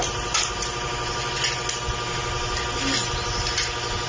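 Plastic toys clicking and knocking on a tiled floor as children handle them: a few light, separate clicks spread through. A child's high-pitched vocal call ends right at the start.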